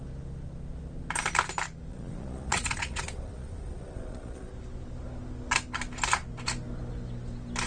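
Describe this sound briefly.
Small metal Allen keys from an inch-size set clinking and rattling as they are picked through and tried in the hex socket on top of a coilover damper shaft, in irregular clusters of light clinks. A steady low hum runs underneath.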